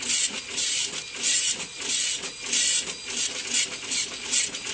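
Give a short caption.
Compuprint 3056 dot matrix printer printing its settings page.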